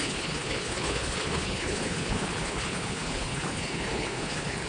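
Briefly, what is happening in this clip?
Steady city street ambience: road traffic running as a continuous hiss.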